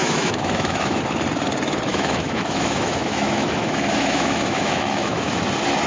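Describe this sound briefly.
Helicopter running at close range: a loud, steady rush of turbine engine and rotor noise.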